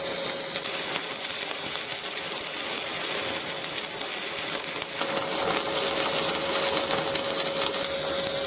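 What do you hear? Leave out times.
Stick (arc) welding: the electrode crackling and hissing as it burns along a steel joint.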